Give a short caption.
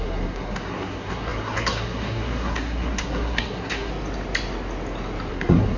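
Close-miked eating of spicy seafood by hand: wet chewing, lip smacks, slurps and sucking on sauce-covered fingers, with scattered small clicks.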